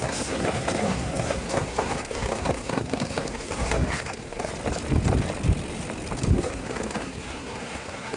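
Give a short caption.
Mountain bike descending a rough, rutted trail: a steady rushing noise of tyres on dirt and rock, with many rapid knocks and rattles from the bike.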